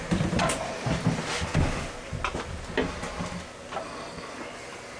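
Scattered light clicks and knocks from wooden medicine-cabinet doors being handled, with one sharp, louder knock near the end.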